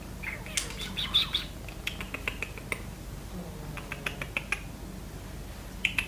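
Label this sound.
mouth clicks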